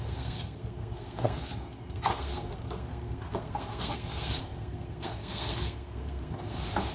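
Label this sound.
broom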